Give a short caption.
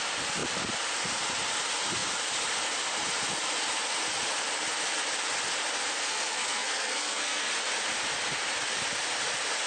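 Sea surf washing steadily onto the beach, with wind buffeting the microphone in irregular low rumbles.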